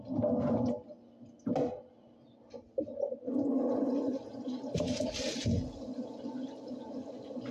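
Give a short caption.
Dishwashing at a kitchen sink: scattered clinks and knocks of dishes and pots.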